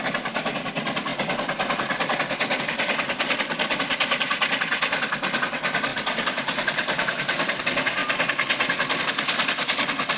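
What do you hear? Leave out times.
R class 4-6-4 Hudson steam locomotive, converted to oil firing with a double Lempor exhaust, working hard up a steep 1-in-50 grade: a loud, rapid, steady stream of exhaust beats.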